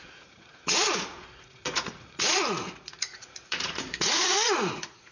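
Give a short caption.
Pneumatic impact wrench with a 3/4-inch socket spinning lug nuts off a car wheel. It runs in four short bursts of air hiss, each ending in a falling whine as the air motor spins down, with a few clicks between bursts.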